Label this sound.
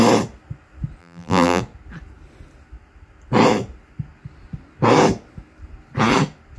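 dog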